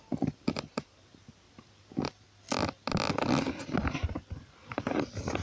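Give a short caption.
Close handling noise on the microphone: irregular clicks, taps and rustles.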